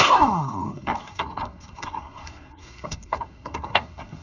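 A power tool fitted with a 15 mm socket whirs loudly and spins down with a falling whine at the start, as it works a bolt on the rear trailing arm. Scattered metallic clinks of the socket, tools and parts follow.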